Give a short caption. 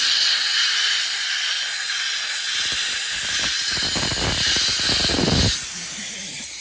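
Compressed air hissing out of the open drain valve at the bottom of an Airmaster compressor's tank, blowing the condensation water out.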